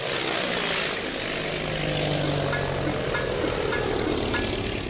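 Propeller biplane engines droning as a formation flies past, swelling to a peak and easing off.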